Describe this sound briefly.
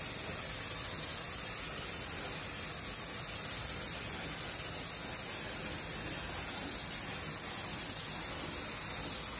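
Gravity-feed Anest Iwata spray gun hissing steadily as compressed air at about 2.4 bar atomises single-stage red paint, laying the light, fast first tack coat.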